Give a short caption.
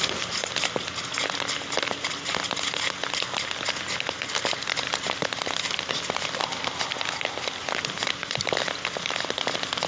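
Rain pattering in many small, irregular drops, with a faint steady low hum underneath.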